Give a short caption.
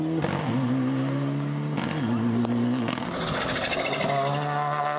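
Several rally cars, among them a Mitsubishi Lancer Evolution, a Škoda Fabia R5 and an Opel Adam, driven hard one after another on a wet road, their engines revving up and dropping back again and again through gear changes. Stretches of loud hiss from the tyres throwing up spray run alongside the engines.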